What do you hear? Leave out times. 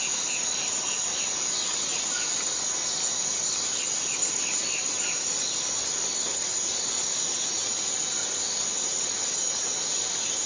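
Rainforest cicadas droning in a steady, high-pitched chorus, with patches of faster pulsing calls mixed in and a couple of brief clicks.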